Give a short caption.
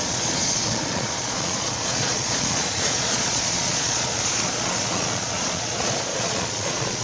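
High-pressure washer spraying water onto a truck: a steady hiss that holds unchanged throughout.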